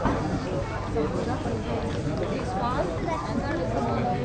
Euphrasian Basilica, Poreč, Croatia - saturday noon
languages, steps and other voices ...